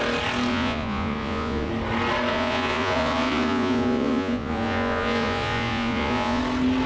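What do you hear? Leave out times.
A truck doing donuts: its engine revs high.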